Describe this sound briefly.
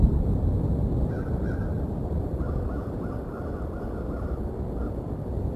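Steady low outdoor rumble with wild birds calling.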